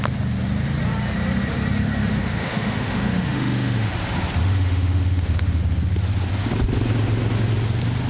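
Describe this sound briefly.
Quad bike engines running at low revs, their pitch wandering up and down as the machines crawl along, over a steady rushing hiss.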